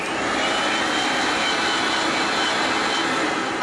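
Ridgid 300 pipe threader's motor starts suddenly, whines up to speed and runs steadily, spinning the pipe while the reamer cone scrapes out the inside of its cut end. It winds down over the last second, with a metallic click at the very end.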